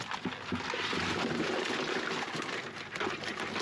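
Live blue crabs poured from a plastic bucket into a plastic cooler, their shells and claws clattering and scraping in a dense rattle of rapid clicks, heaviest about a second in.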